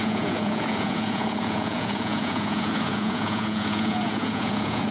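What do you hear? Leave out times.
Westland Sea King helicopter hovering low over water, a steady rotor and turbine engine noise that holds level throughout.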